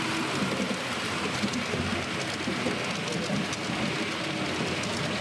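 HO-scale model trains rolling past on the layout's double track: a steady rushing rattle of small metal wheels on rail, with no pause or change.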